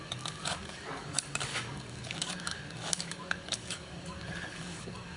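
Scattered sharp clicks and scraping of utensils handling food, over a low steady hum.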